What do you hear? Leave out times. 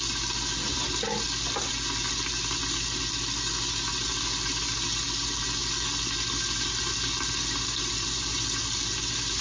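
Green beans sizzling in a glass-lidded skillet on the stove, a steady hiss of frying and steam.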